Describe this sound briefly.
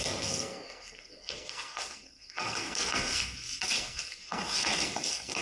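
A sheet of paper being folded and creased by hand: soft rustling.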